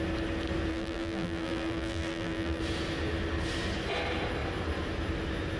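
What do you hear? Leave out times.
Steady hum and running noise of an SMRT C151 metro train standing at a platform with its doors open.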